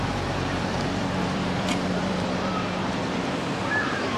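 Open-air fairground background noise with a low steady mechanical hum that fades out about three seconds in.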